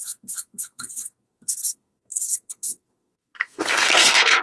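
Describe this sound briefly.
A felt-tip marker squeaking in short strokes on a notepad.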